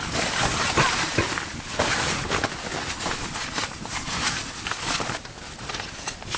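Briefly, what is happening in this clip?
Heavy canvas fabric rustling and flapping as it is unfolded and moved about by hand.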